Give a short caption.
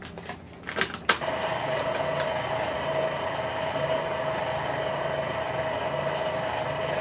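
A few crinkles and clicks of a plastic powdered-sugar bag.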